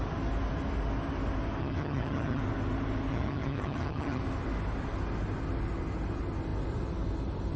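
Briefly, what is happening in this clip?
Case IH combine harvester running under load while cutting wheat: a steady, loud drone of engine and threshing machinery.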